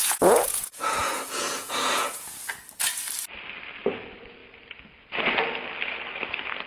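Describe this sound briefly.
Non-stick frying pan scraping and knocking on the gas hob's grates while fried eggs sizzle, in short bursts that start and stop abruptly, with a few sharp knocks.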